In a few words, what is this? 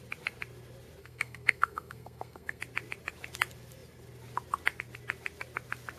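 kissing sound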